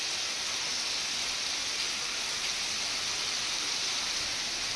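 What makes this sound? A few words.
rain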